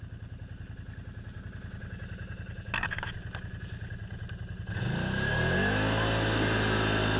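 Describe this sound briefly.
Can-Am Outlander 500 ATV's V-twin engine running at a low, steady pulse.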